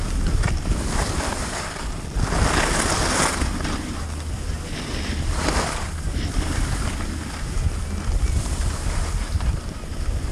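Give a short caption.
Wind buffeting a GoPro's microphone while skiing downhill, a steady low rumble.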